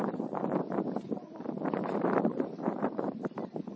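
Wind buffeting an outdoor camera microphone, an uneven rumbling noise that swells and dips in gusts.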